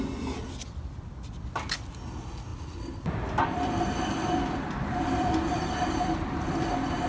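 Blade spindle of a 1972 Snapper Comet 26 rotary mower turning, with a steady grinding whine that sets in about two and a half seconds in and stops just before the end. It is the grinding the owner has just tried to cure by greasing the spindle bearing.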